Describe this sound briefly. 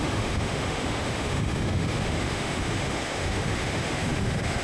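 River water rushing over rock cascades: a steady, even hiss of flowing water.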